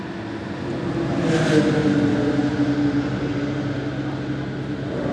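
Marcos LM600's Chevrolet-based 6.0-litre small-block V8 race engine idling, with a brief rise in revs about one and a half seconds in that settles back to idle.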